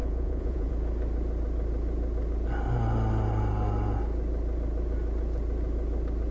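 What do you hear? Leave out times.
Skoda Octavia Mk2's engine idling, heard inside the cabin as a steady low rumble.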